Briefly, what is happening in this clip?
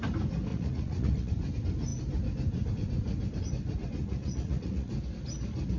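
Small boat's outboard motor running at low speed, a steady low rumble.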